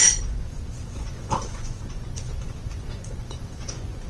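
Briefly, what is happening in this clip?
Metal cutlery clinking against a ceramic plate as a fork and knife are set down.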